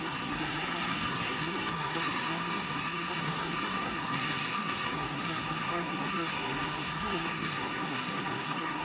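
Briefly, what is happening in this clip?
MAP-gas hand torch burning with a steady hiss and a steady high whistle while it heats a copper pipe joint on a refrigerator compressor for brazing.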